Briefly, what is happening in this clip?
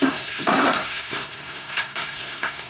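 A metal ladle scraping and stirring sliced onions, chillies, garlic and curry leaves as they sizzle in oil in an aluminium kadai, frying the tempering on a medium flame.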